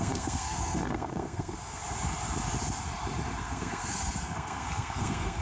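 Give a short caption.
Paint sprayer running.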